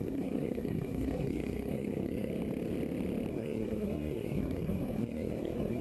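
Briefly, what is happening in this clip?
Clone kart's single-cylinder four-stroke engine running hard under racing load, heard from onboard the kart, its pitch rising and falling in long slow sweeps as the driver works the throttle.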